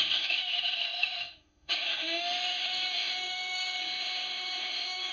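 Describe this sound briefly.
Toy coffee machine: three loud bursts of a high-pitched sound, cut off by short silent gaps.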